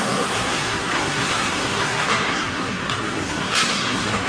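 Rink noise of an ice hockey game in play: a steady rumble and hiss of skates on ice, with one brief sharp sound about three and a half seconds in.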